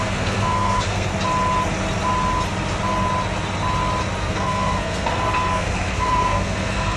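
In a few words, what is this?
heavy equipment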